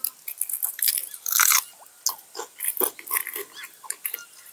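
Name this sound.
chewing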